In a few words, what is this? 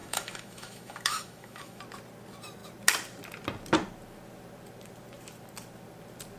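tape dispenser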